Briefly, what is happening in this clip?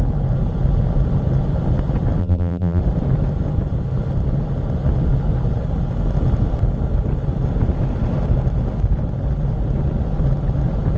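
Steady wind rush buffeting the microphone of a bicycle-mounted camera on a fast downhill road descent, with tyre rumble on asphalt under it: a continuous low roar without pauses.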